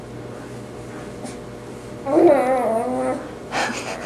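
A baby vocalizing: one drawn-out, wavering whine of about a second, starting a little past halfway, with a short breathy sound just after. Before it, only low room tone.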